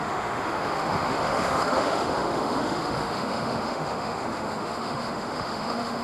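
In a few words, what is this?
train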